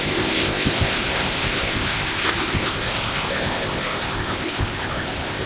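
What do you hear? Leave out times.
Several N-scale model trains running on the layout's tracks at once: a steady, even rolling noise without distinct clicks or breaks.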